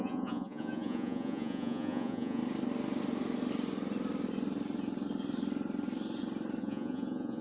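A steady low drone, with the soft scratch of a coloured pencil being worked across paper.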